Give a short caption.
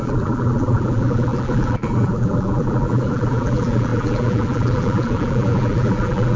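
Aquarium pump running steadily: a low constant hum under a continuous trickle of moving water.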